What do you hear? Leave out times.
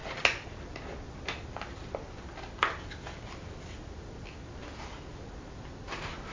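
Folded origami paper crackling and rustling in brief, irregular clicks as one tubular paper unit is pinched and pushed inside another.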